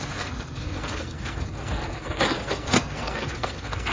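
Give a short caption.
Clear plastic bag crinkling and rustling as hands work it open.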